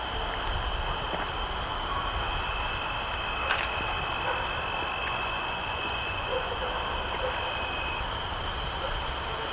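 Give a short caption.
Night insect chorus: crickets trilling steadily at several pitches at once, one of them with a slight pulse.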